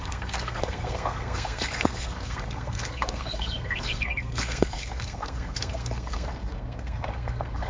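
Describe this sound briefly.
Wet cement slurry sliding and squelching out of a miniature metal wheelbarrow into a popsicle-stick trough, with many small wet clicks and crackles over a steady low hum.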